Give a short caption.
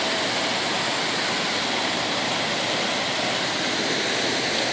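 Waterfall: several falls plunging into a rock pool, a steady, unbroken rush of falling water.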